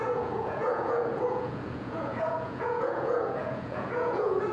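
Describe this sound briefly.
A dog whining and yipping in a continuous string of short, high, wavering calls.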